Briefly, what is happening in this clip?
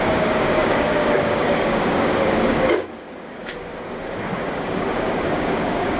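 Storm wind and heavy rain rushing steadily, with a faint steady tone underneath.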